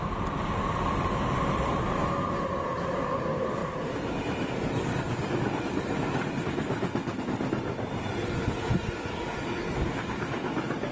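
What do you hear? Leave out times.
Electric-hauled freight train of open wagons passing close by, wheels clattering over the rail joints.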